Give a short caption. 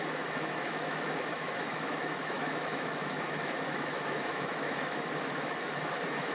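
Steady engine and propeller noise of a small plane heard inside the cockpit, even in level throughout.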